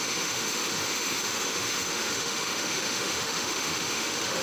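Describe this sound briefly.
Heavy railway track maintenance machine running loudly, its engine and working gear making a dense mechanical noise.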